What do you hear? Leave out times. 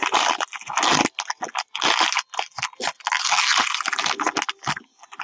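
Foil trading-card pack wrapper being torn open and crinkled by hand, in irregular rustling bursts.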